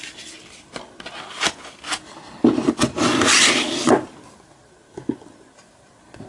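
Plastic DVD case handled with a few clicks and knocks, then slid into its cardboard slip cover with a rubbing scrape of about a second that ends in a knock about halfway through. A few soft taps follow as the boxed case is set down.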